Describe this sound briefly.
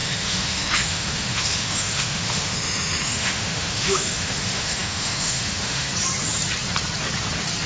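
Scattered short, high chirps and squeaks from small animals, each falling quickly in pitch, with a few faint clicks, over a steady low hum.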